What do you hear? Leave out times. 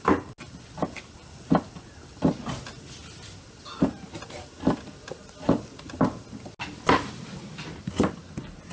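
Kitchen knife knocking on a wooden cutting board as beef and sheep tail fat are cut into cubes.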